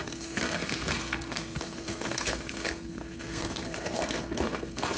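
Crinkling of a plastic freezer bag and disposable plastic gloves, with irregular clicks and rattles of frozen green peas dropping into a measuring cup. A steady low hum runs underneath.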